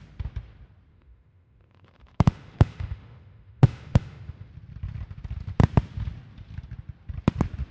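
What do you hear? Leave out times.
New Year's fireworks and firecrackers.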